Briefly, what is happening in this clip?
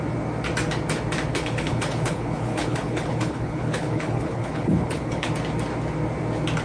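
Computer keyboard keys tapped.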